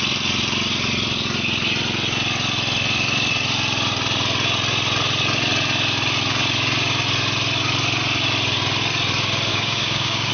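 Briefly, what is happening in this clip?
Maijo M700 ECO 7 hp petrol power weeder running steadily under load, its engine working as the rotary tines churn through the soil.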